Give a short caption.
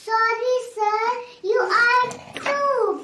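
A young girl's voice delivering a line of a story, with wide rises and falls in pitch across several short phrases.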